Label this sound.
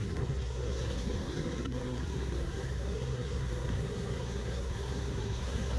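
buggy engine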